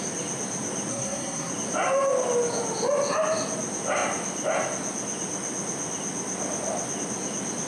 Unnamed Road, Fatrade, Cavelossim, Goa, India - 22 Sleepless tropics
Sleepless night recordings - dogs barking, cicadas etc...